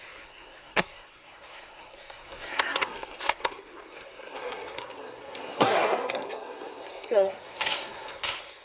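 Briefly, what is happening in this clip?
Footsteps crunching over a needle-strewn forest floor and gear brushing through dry conifer branches, with a few sharp cracks.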